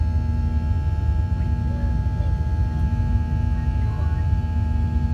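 Cabin noise of a Boeing 737-700 climbing out after takeoff: its CFM56-7B turbofans at climb thrust give a steady deep rumble with a few steady whining tones above it.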